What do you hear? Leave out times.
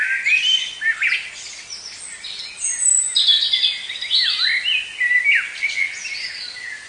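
Small birds chirping and twittering: quick rising and falling calls in busy bouts, with short lulls between them.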